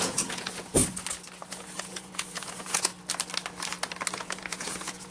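A plastic bag of hay being handled, crinkling and rustling in many small irregular crackles, with a sharp knock at the start and a louder thump about a second in.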